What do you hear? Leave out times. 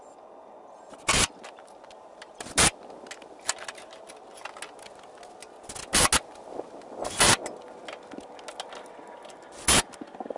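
Wooden boards and thin slats being handled on a wooden trailer deck: scattered sharp knocks and clacks of wood set down and bumped together, with light scraping between them.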